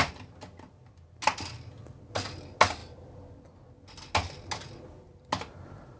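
Commodore 64 keys clacking as a short line is typed: about eight separate key presses at a slow, uneven pace. The owner calls the keyboard terrible and in need of fixing.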